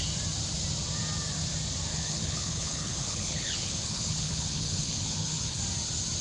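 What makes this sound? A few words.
insects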